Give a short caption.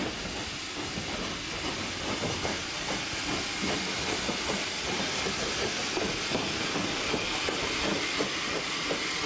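Steam locomotive hauling coaches, its exhaust beats chuffing in a steady rhythm over a hiss of steam. Both grow louder as the engine draws near and passes close by.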